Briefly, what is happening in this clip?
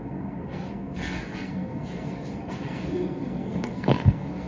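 Belongings being handled and packed.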